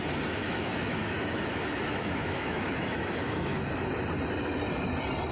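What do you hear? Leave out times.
Loaded freight wagons of an Indian Railways goods train rolling past close by, their wheels running loud and steady on the track.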